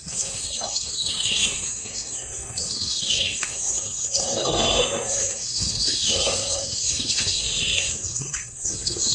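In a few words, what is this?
bird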